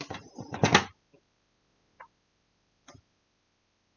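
A quick cluster of plastic clicks and handling noise as wavy-edge border-cutting cartridges are set in place on a paper trimmer, followed by a couple of faint single ticks.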